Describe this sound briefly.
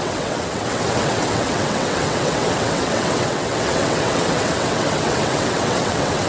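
Heavy rain falling at night.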